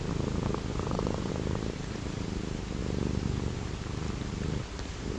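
Domestic cat purring, faint and steady, with a slight dip about four and a half seconds in.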